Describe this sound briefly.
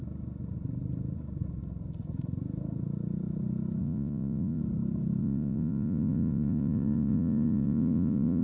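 Yamaha NMAX 155 scooter's single-cylinder four-stroke engine running through a DS4 Daeng Sai4 aftermarket muffler while being ridden.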